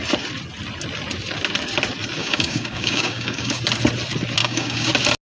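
Crinkling and light tapping of packaging being handled as an art book is unwrapped: irregular sharp clicks and crackles over a faint low hum. The sound cuts off abruptly to silence near the end.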